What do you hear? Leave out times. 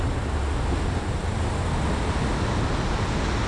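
Steady road and wind noise of a car driving along a mountain road.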